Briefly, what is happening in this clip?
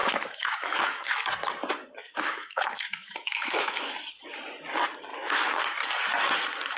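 Close-up chewing of crunchy ice chunks coated in milk powder: a rapid run of sharp cracks and crunches, broken by short pauses between bites.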